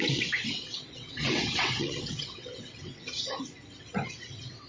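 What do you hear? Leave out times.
Water dripping and splashing from grated raw potato squeezed by hand into a clay bowl, as scattered small drips.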